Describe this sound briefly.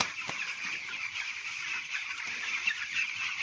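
A large flock of young broiler chickens peeping continuously, many high-pitched calls overlapping into a steady chorus.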